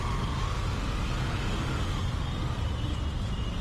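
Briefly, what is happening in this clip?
A road vehicle running steadily: an even, loud low engine rumble mixed with road noise.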